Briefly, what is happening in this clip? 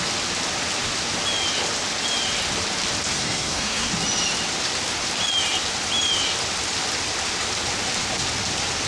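Steady rain falling.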